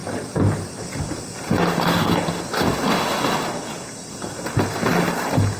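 Footsteps and the crinkling of plastic shopping bags being carried and handled, with a few irregular taps and thumps.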